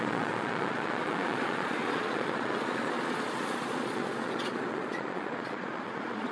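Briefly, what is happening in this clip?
Road traffic passing through a busy intersection: a steady wash of car and SUV engine and tyre noise that swells and fades as vehicles go by.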